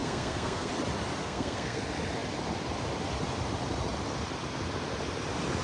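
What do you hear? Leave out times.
Small Atlantic waves breaking and washing up the sand in a steady surf, with ocean breeze buffeting the microphone.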